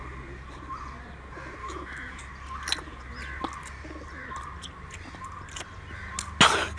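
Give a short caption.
Small birds chirping steadily in the background, with a few sharp clicks and knocks.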